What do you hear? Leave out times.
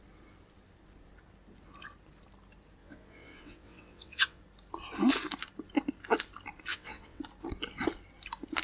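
Close-miked chewing of juicy fresh fruit, watermelon dipped in yogurt among it, full of wet smacks and clicks.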